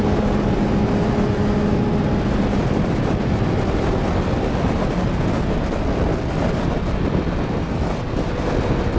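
Honda CBR1000's inline-four engine running at a steady speed under loud, even wind noise on the microphone, with no revving; a steady engine tone fades about three seconds in.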